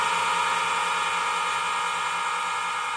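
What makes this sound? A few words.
drone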